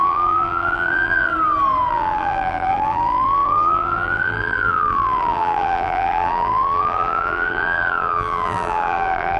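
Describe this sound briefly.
Several sirens sounding together for W-hour, the Warsaw Uprising anniversary commemoration.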